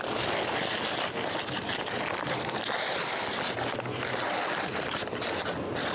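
Kraft paper wrapping crinkling and rustling as a paper-wrapped potted plant is pulled up out of a divided cardboard shipping box, close to the microphone, with a steady dense crackle throughout.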